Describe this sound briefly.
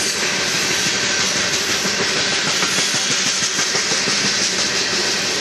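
Coal hopper cars of a Union Pacific freight train rolling past close by: a steady, loud rumble and rattle of steel wheels on rail that goes on without a break.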